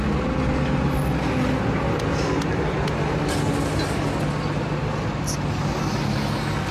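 A large engine running steadily at idle, an even low hum with a few faint ticks over it.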